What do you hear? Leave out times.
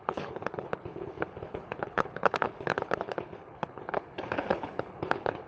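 Fireworks display going off without pause: dense crackling and popping of many shells bursting.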